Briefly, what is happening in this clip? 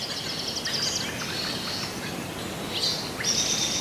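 Birds chirping and singing over a steady hiss of outdoor ambience.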